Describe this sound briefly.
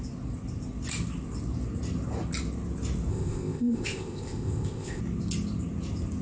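Hands handling fried fritters and a small glass bowl of peanut sauce: scattered light clicks and taps.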